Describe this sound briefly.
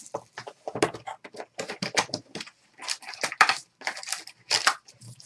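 Trading card boxes and foil packs being torn open and handled: irregular bursts of tearing, crinkling and rustling of wrappers and cardboard.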